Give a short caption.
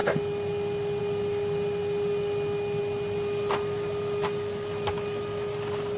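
Vacuum cleaner motor running steadily with an even whine, with scattered light knocks and clicks as things are bumped and moved.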